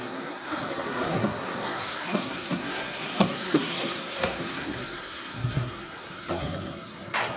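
A person moving along a concrete walkway toward the microphone and past it: a scuffing rush that grows louder as they near and fades as they go, broken by several irregular thuds on the concrete.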